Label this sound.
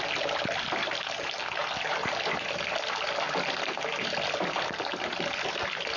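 bathtub water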